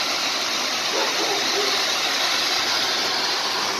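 Ground fountain firework spraying a column of sparks with a steady, even hiss.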